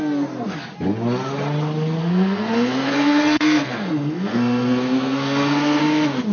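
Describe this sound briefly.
Car engine revving hard under full acceleration, heard from inside the cabin.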